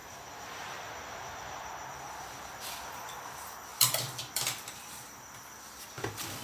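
A few sharp knocks and clatters about halfway through and a couple more near the end, over a steady background hiss.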